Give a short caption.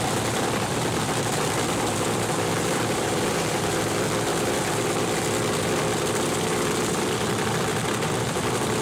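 Top Fuel dragster's supercharged nitromethane V8 idling with a steady note.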